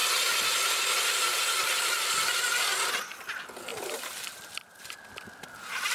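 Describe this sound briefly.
ION 40V lithium-battery electric ice auger boring through about 18 inches of lake ice: a steady electric motor whine over the scrape of the blade in the ice.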